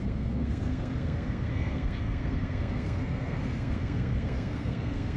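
Steady low rumble of beach ambience, with no distinct events.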